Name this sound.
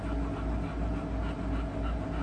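dog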